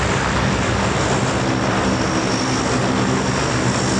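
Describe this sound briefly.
Four Allison T56 turboprop engines of a C-130 Hercules running as the aircraft taxis. There is a steady propeller drone with a high-pitched turbine whine over it.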